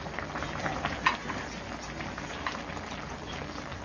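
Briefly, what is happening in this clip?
Spicy soft-tofu ramen broth bubbling steadily at a boil in a wide pan on a tabletop burner, with utensils clinking lightly a few times.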